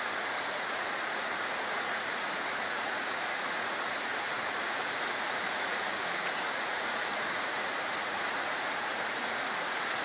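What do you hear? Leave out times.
Heavy rain falling steadily on coconut palms, a dense even hiss.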